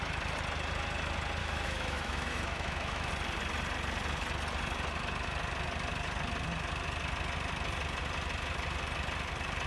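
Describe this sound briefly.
A Massey Ferguson vineyard tractor's diesel engine runs steadily while it drives along a vine row with a green-shoot tying machine mounted.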